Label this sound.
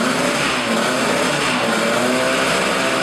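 motorcycle engine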